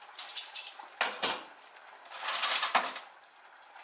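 Metal tongs and a ceramic plate clinking and scraping against a metal wok as zucchini noodles are handled: a few short clinks in the first half, then a longer, louder clatter about two and a half seconds in.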